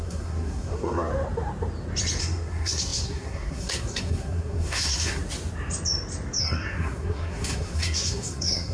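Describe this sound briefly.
Hens in a pen giving a few soft, low clucks, with occasional short clicks and scratches, over many short, high bird chirps and a steady low hum.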